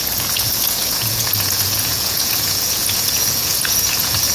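Breaded, beer-battered snapper fillets frying in hot oil in a pan: a steady sizzle with scattered small pops.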